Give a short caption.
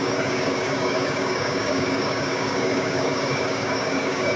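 Engine lathe running steadily while drilling through a steel chuck shank: a constant hum of motor and spindle gearing with several unchanging whining tones.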